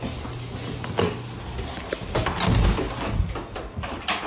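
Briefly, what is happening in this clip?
An interior closet door being swung open and shut, with knocks and two heavy thumps.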